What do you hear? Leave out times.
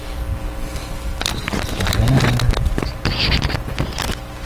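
Steady hum of a home-built 3D printer at rest after finishing a print, its fans and power supply still running.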